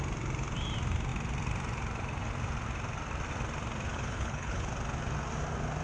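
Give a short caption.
Small vehicle engine running steadily while driving along a dirt track, a low rumble with rough ground noise.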